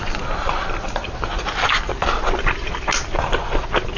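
Close-miked eating: chewing of soft rice cakes in spicy sauce, with scattered small clicks and taps as a wooden spoon moves in the plastic bowl, one sharper click about three seconds in.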